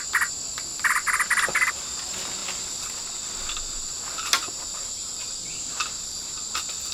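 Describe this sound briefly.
Insects shrilling steadily at a high pitch.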